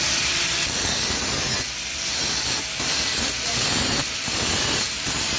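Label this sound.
angle grinder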